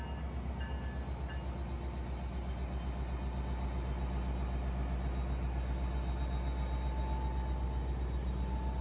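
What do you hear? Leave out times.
NJ Transit PL42AC diesel-electric locomotive approaching and drawing up close alongside, its engine sound growing steadily louder.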